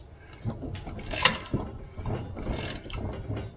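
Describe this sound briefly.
Hand ratchet wrench clicking in irregular strokes as bolts are cranked down on an Eaton self-adjusting truck clutch pressure plate to reset it, with a few sharper metal knocks.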